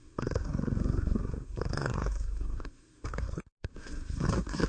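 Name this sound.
cat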